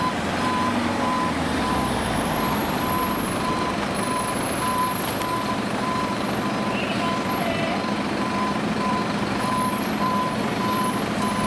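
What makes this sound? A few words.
reversing alarm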